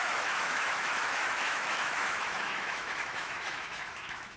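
Audience applauding, the clapping tapering off over the last couple of seconds and dying away at the end.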